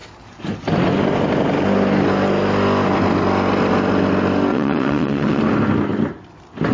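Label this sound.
engine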